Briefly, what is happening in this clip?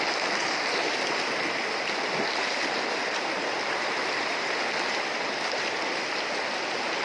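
Shallow mountain river rushing steadily over stones and gravel.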